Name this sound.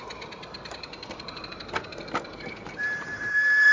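steam whistle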